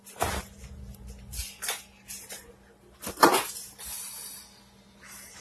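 Kitchen rummaging: scattered knocks and rustles as things are moved about while searching for a can of biscuit dough, the sharpest knock about three seconds in, over a faint steady hum.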